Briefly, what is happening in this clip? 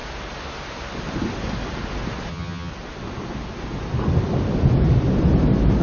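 Steady rain pattering on window glass.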